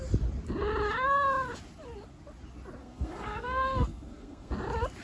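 Domestic cat meowing: two drawn-out meows that rise and then fall in pitch, about a second in and about three and a half seconds in, then a short one near the end.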